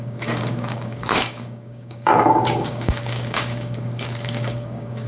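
Packaging being unwrapped by hand, crinkling and rustling in irregular bursts, with one sharp click about two and a half seconds in.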